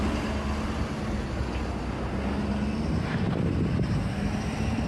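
Amtrak Auto Train rolling away down the track: a steady rumble of wheels on rail with a faint hum that comes and goes, mixed with wind noise.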